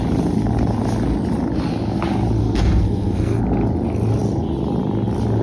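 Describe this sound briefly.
Kitten purring, a low steady rumble that pulses in a regular rhythm.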